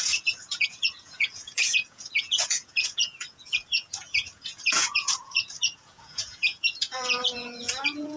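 Birds chirping in short, repeated high notes, with a few sharp clicks like tableware at a meal. Near the end, a rooster crows once in a long, drawn-out call.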